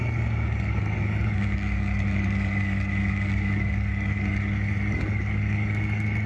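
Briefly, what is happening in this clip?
Onboard sound of a race motorcycle's engine held at high revs at speed.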